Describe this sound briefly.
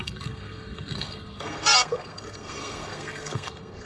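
River water lapping against a rocky bank.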